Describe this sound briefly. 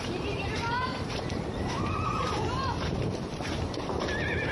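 A horse whinnying.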